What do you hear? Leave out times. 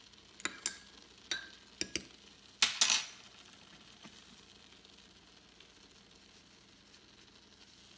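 Metal spoon stirring coffee in a ceramic mug, clinking against the sides in irregular runs.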